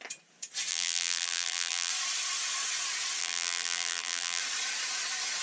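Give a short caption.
Power ice auger drilling through lake ice.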